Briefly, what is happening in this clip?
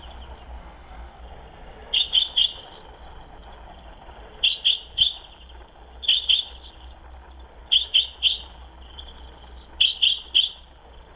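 Female chaffinch calling.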